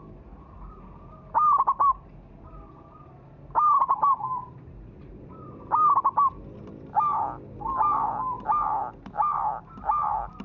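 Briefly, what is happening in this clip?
Zebra dove (perkutut) cooing.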